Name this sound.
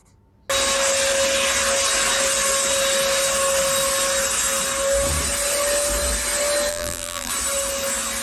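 vacuum cleaner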